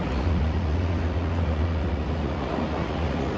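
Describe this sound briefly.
Ford F-250 pickup rolling slowly, heard from its open, roofless cab: a low, steady engine hum under an even hiss.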